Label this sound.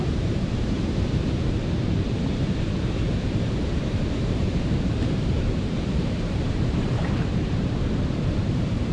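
waterfall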